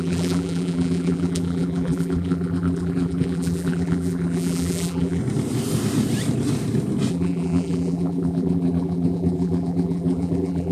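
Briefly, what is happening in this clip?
A boat's motor running steadily.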